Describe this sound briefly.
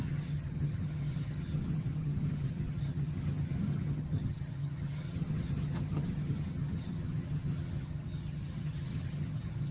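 Wind buffeting the microphone of a camera on a windsurf rig while sailing, a steady low rumble, with water washing past the board.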